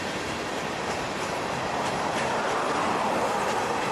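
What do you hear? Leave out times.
Mixed freight train of gondolas, tank cars, flatcars and covered hoppers rolling past, a steady rumble and rattle of the cars with the wheels clicking over rail joints.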